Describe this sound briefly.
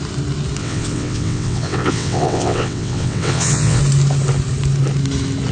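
Steak sizzling and spitting as it fries in a hot pan.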